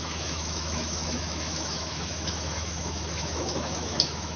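Hot oil sizzling steadily in a kadai as ingredients deep-fry, with a couple of light clicks near the end.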